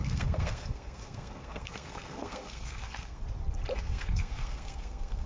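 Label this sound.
wind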